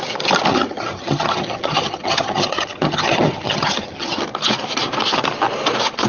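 Small paperboard product box being opened by hand, its flaps and inner tray sliding and scraping out, with irregular rustling and light clicks and taps.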